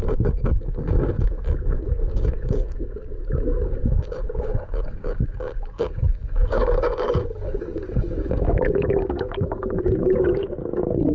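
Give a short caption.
Underwater sound through an action camera's housing.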